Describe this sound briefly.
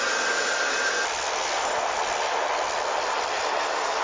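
Steady jet aircraft engine noise on an airport ramp: a high whine over a loud rush.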